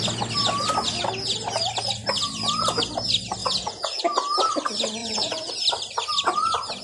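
Village chickens calling: a dense run of quick, high peeps, with a lower, bending call that repeats about every two seconds.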